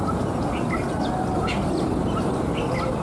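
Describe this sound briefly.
Many short, high chirps of small birds scattered throughout, over a steady low background noise.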